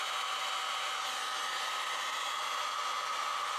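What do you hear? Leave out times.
Handheld heat gun running, a steady rush of blown air with a thin whine on top.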